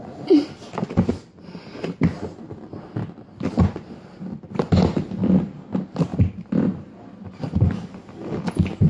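Irregular knocks and thumps with rustling as a person's hands, feet and legs shift and slide on a wooden floor close to the microphone, working down into a split. A short squeak comes about half a second in.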